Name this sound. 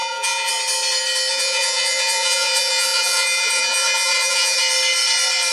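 train horn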